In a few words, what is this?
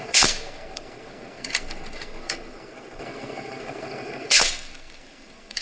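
air rifle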